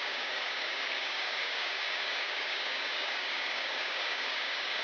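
Steady rushing hiss of airflow in a Boeing 747-8 freighter's flight deck at high speed.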